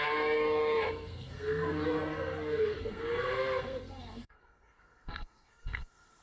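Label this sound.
cow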